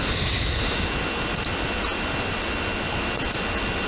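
Computer mouse clicking a few times: a single click, a quick double click about one and a half seconds in, and further clicks near the end, over a steady low background hiss.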